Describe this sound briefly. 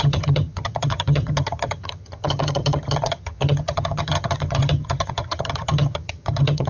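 Typing on a Realforce 87U tenkeyless keyboard with Topre switches: a quick, uneven run of key strokes.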